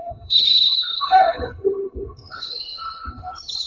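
Referee's whistle blown in one sharp blast of about a second, starting about half a second in, the call that stops play in a basketball game. Shorter high-pitched sounds and a few low knocks follow.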